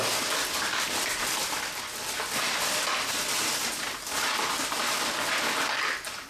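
Rummaging through a cardboard box by hand: a plastic bag crinkling and small hard items clattering against each other, in several louder bursts, dying away near the end.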